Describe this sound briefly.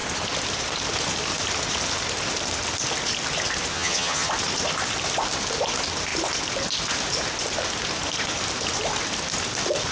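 Rain falling steadily.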